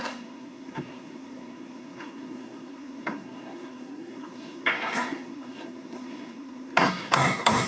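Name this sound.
impact wrench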